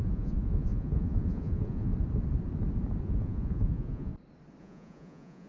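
Strong wind buffeting the microphone on the beach: a loud, dense low rumble that cuts off suddenly about four seconds in, leaving quiet indoor room tone.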